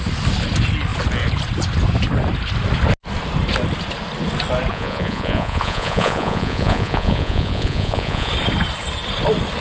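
Wind buffeting the microphone with a steady low rumble, faint voices underneath. The sound cuts out completely for a moment about three seconds in.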